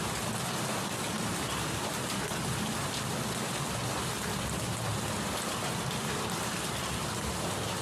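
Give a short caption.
Recorded gentle-rain ambience: a faint, steady hiss of falling rain, flecked with small drop sounds.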